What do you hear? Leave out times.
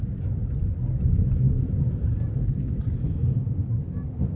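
Steady low rumble on the open upper deck of a moving horse-drawn tram: wind buffeting the microphone together with the tram's running noise.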